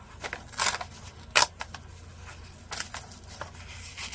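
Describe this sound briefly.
Paper handling.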